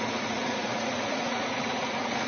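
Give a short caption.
Metal-turning lathe running steadily under power: a continuous machine hum at even speed, with no starts, stops or changes.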